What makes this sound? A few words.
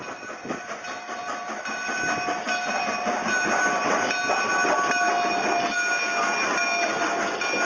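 steam train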